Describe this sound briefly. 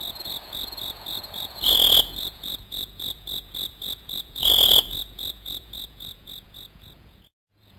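Crickets chirping.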